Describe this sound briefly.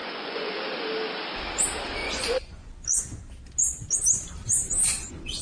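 Pigeons cooing in soft, low, rising-and-falling notes over a steady hiss.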